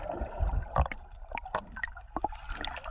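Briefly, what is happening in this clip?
Underwater sound: air bubbles gurgling and popping from a swimmer's face and body.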